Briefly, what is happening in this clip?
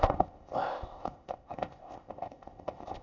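Irregular clicks and light knocks of plastic parts being handled as a dashcam housing and its cable are fitted at the rear-view mirror.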